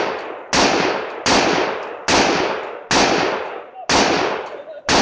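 Six rifle shots from a SIG MCX carbine at a slow, even pace of about one every 0.8 seconds. Each is a sharp crack trailing off in a long echo.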